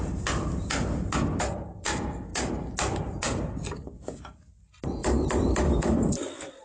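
Wooden mallet striking a chisel cutting slots into a wooden post, about two blows a second, growing fainter. About five seconds in, a second of loud crunching and scraping as the chisel is worked inside the slot to clear out the waste wood.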